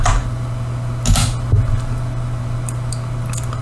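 A few faint computer clicks, keyboard and mouse, the loudest about a second in, over a low steady hum: a prompt being entered into a chat box and sent.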